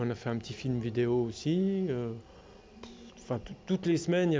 L'association BALLAST - Cornimont, France
L'association BALLAST, créée en 1993, a rendu possible, par de multiples actions, la transformation en Voie Verte de l'ancienne voie ferrée Remiremont-Cornimont dans la vallée de la Moselotte. Devenue réalité en 1999, cette Voie Verte est aujourd'hui gérée par un syndicat intercommunal
22 October, ~11:00